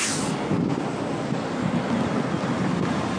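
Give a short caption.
Wind blowing across the microphone.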